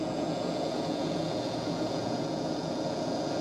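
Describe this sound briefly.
Hand-held MAPP gas torch burning with a steady hiss, heating a sweated copper shutoff-valve joint to melt the solder.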